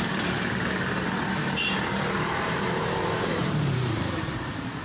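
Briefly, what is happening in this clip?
A vehicle engine running steadily, growing louder.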